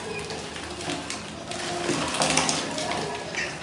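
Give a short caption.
Rats scrabbling and clicking on a plastic bucket and ramp.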